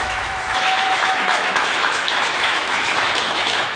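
Audience applauding for an award winner, with one held high note over the first second and a half. The applause dies away near the end.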